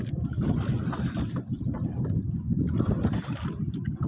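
Sea water sloshing and gurgling against the hull and bamboo outriggers of a small outrigger fishing boat, over a steady low rumble.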